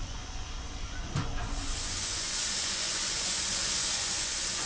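Low rumble of a train with a single knock, then, about one and a half seconds in, a steam locomotive starts venting steam in a loud, steady hiss.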